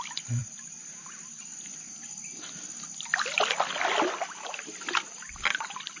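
River water sloshing and splashing as hands work a fishing gill net in the water, with a denser run of splashing in the middle and a few sharp splashes after it.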